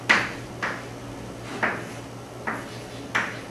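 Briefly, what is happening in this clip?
Chalk on a blackboard: about eight short, sharp taps and scratches at uneven intervals as a line of symbols is written.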